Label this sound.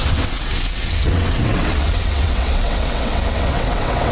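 train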